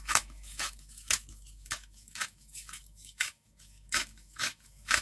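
Metal spoon stirring thick chili-tomato paste in a pan, scraping against the pan in repeated short strokes, about two a second.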